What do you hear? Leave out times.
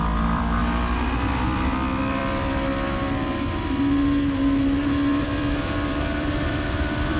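Sport motorcycle engine running hard on a racetrack, heard from a camera on the bike over a steady rush of wind.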